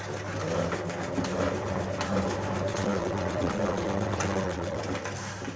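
Tupperware salad spinner turned by hand, spinning washed, chopped red cabbage dry: a steady plastic whirring with fast, fine ticking.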